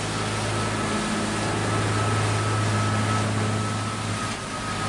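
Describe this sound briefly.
Boat's engines running steadily at speed, a low drone under a loud even rush of wind and churning wake water.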